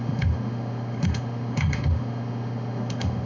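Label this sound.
computer mouse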